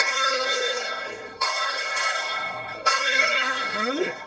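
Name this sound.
church bell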